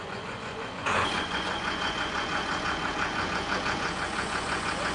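A box truck's diesel engine running as the truck moves slowly. About a second in it becomes much louder and close, with a fast, even clatter and a thin high whine.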